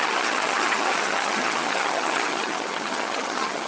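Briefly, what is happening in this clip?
Small mountain creek rushing over rocks in shallow riffles.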